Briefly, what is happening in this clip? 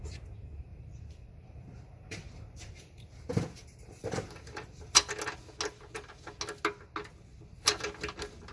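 Hand ratchet clicking in quick runs as a bolt is turned out with a socket on a long extension. The clicks come in bursts separated by short pauses.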